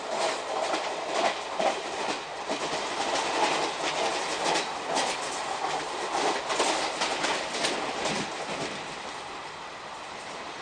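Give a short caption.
ICF passenger coaches of an express train running on the track, wheels clattering over rail joints.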